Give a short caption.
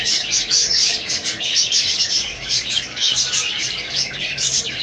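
Budgerigars chirping and chattering: a continuous run of many quick, high chirps.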